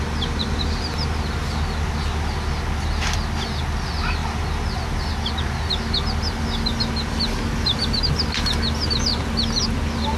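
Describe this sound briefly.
Young chicks peeping.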